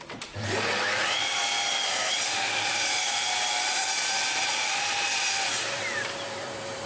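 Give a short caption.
A sliding mitre saw's motor spins up with a high whine, runs through a crosscut in an ash board, and winds down.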